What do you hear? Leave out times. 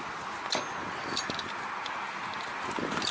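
Metal clinks and knocks of hand tools on a rotary tiller's cast gearbox casing as a stuck cover is worked at.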